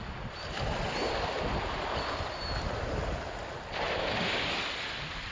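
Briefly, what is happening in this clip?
A feeding flock of gulls calling over and over, many birds at once, with wind rumbling on the microphone.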